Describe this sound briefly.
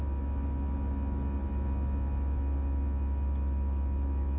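Steady cabin drone of an Airbus A320 climbing out after takeoff, heard from inside the cabin by the wing-mounted engine: a deep, even rumble of engine and airflow with a steady hum over it.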